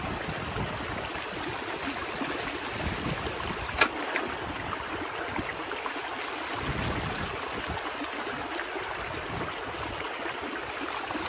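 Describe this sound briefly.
Water rushing and gurgling through a breach in a beaver dam, steady throughout, with uneven low rumbles of wind on the microphone. Two sharp clicks stand out.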